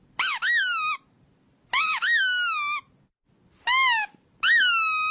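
Pug puppy howling in four high-pitched calls, each rising then falling, the last one drawn out and held.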